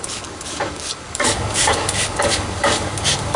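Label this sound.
razor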